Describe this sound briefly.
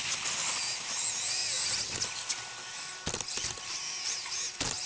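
Xray XB2 2WD electric buggy's 13.5-turn brushless motor and gear drivetrain whining, rising and falling in pitch over and over as it accelerates and brakes around the track. Sharp knocks and clatters come throughout from bumps, landings and hits.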